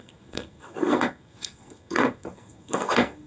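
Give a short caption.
Small LEGO plastic bricks being handled and pressed onto each other.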